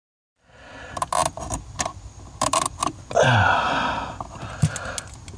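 Nylon zip ties being fed and pulled tight, scattered small plastic clicks with one longer rasping zip about three seconds in.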